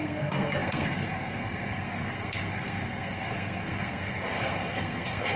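Handheld spark gas lighter clicked twice, sharp and loud, about half a second and a second in, lighting a gas stove burner; a low steady hiss follows, with a few fainter clicks and knocks.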